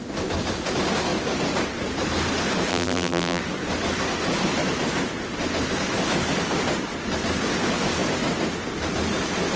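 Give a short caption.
Long freight train of hopper, tank and box cars rolling past: a loud, steady rumble of steel wheels on rail.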